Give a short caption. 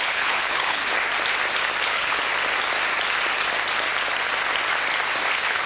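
The last chord of the band dies away.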